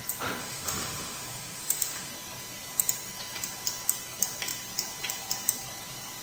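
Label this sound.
computer mouse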